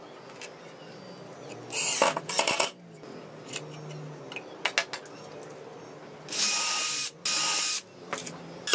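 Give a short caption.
Light clicks and handling of corner clamps.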